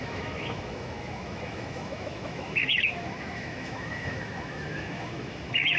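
Red-whiskered bulbul giving two short, loud calls, about three seconds apart.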